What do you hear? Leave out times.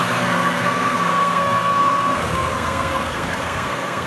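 Kubota M6040SU tractor's diesel engine running under load as it pulls a rotary tiller through a flooded rice paddy, with a steady whine over the engine noise.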